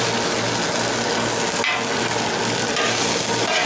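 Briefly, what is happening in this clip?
Sauced instant ramen noodles sizzling steadily on a hot Blackstone steel griddle.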